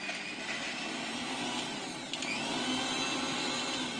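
Electric mixer grinder running at full speed, chopping chunks of fresh coconut, green chilli and roasted chana in its jar before any water is added. About two seconds in the motor briefly dips and whines back up to speed, and at the very end it is switched off and starts to wind down.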